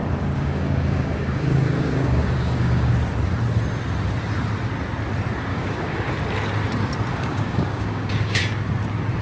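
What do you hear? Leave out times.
Street traffic: a steady wash of passing vehicles.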